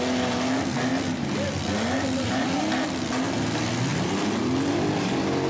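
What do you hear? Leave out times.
Several demolition-derby mini trucks' engines revving hard, their pitch rising and falling again and again as the vehicles accelerate and push against each other.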